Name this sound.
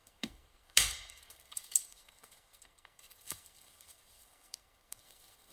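breaking branches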